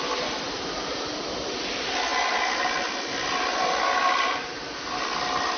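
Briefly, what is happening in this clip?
CNC router spindle milling an EPS foam block turning on a rotary axis: a steady machine hiss with a faint high whine, as the bit cuts the foam. The tone and level swell and ease as the cut goes on.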